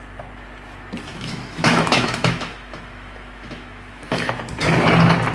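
Hands handling the plastic and steel body of a wet-and-dry vacuum cleaner that is switched off: short rustling knocks about one and a half seconds in and again near the end.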